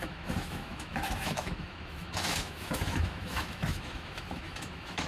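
Cardboard box being opened by hand: flaps scraping and rustling, with crumpled packing paper crinkling, in a series of short irregular rustles and clicks, the loudest near the end.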